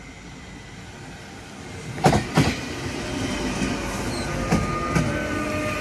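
DSB passenger train approaching and running past the platform, growing steadily louder. Two sharp wheel clacks over rail joints come about two seconds in, with a few lighter ones after, and a whining tone sounds as the cars go by.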